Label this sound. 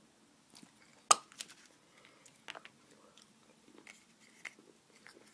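toy handling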